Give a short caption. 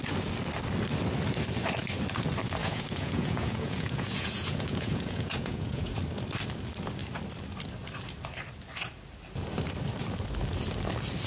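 Close-up paper sounds of sticker decorating in a journal: sticker paper crinkling and peeling, small clicks of metal tweezers placing stickers, and fingers rubbing them flat onto the page, with two brief pauses.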